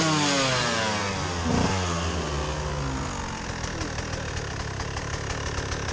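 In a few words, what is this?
motorcycle engine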